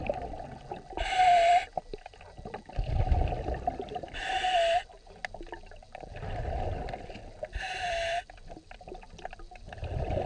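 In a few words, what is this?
snorkel breathing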